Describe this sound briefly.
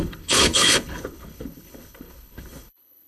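Knocking and scraping of tools and parts as a furnace's inducer assembly is taken apart.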